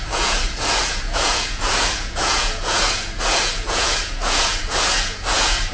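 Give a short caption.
Narrow-gauge steam locomotive working steadily under way.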